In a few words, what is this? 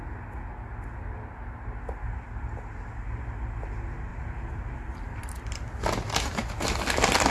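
sponge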